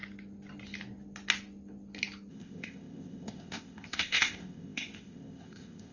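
A plastic phone charger plug and its USB cable being handled and uncoiled: scattered light clicks and taps, louder a couple of times, over a steady low hum.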